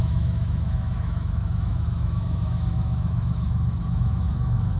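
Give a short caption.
Low, steady rumble of a receding empty coal train, fading slowly as it moves away.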